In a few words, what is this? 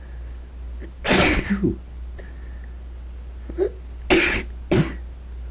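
sneeze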